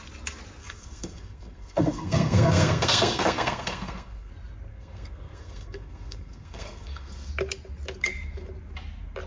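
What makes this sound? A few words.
metal chain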